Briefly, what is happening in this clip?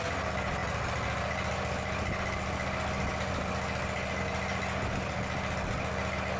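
Zero-turn lawn mower's engine sputtering as it starts.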